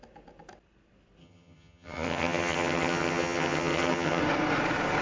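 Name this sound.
drill press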